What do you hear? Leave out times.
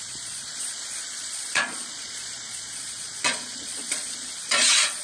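Chopped chicken sizzling on a hot flat-top griddle, while a metal spatula scrapes across the steel surface, flipping the pieces.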